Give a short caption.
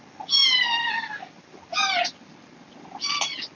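Two-month-old kittens meowing: four short meows.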